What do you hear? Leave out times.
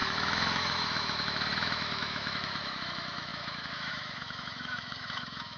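1927 Peugeot P 102 B motorcycle engine being started: a run of short sputtering bursts.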